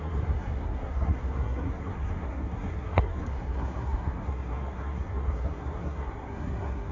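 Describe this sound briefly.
Outdoor ambience.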